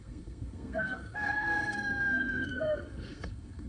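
A rooster crowing once, faint: a short opening note about a second in, then a long held note that drops at the end.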